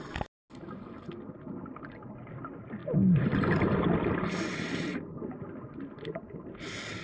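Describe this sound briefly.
Underwater ambience picked up through a camera housing on a scuba dive, a steady low murmur.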